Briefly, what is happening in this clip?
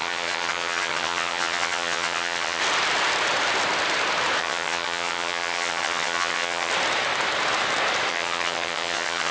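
Strings of firecrackers going off in a dense, continuous crackle of rapid pops without a break.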